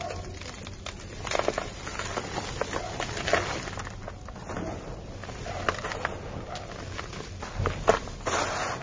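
Dry, dusty dirt with small hard lumps poured by hand into a bucket and crumbled between the fingers: a dry hiss full of small clicks, swelling louder several times as fresh handfuls fall.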